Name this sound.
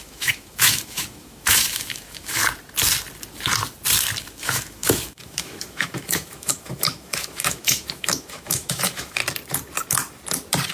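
slime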